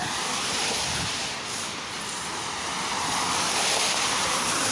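Street traffic on wet pavement: a steady hiss of car tyres on the wet road, growing louder in the second half as a car passes.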